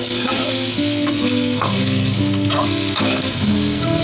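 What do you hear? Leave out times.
Green beans and chicken sizzling in a hot pan while a black spatula stirs and tosses them, with many short scrapes and clacks of the spatula against the pan.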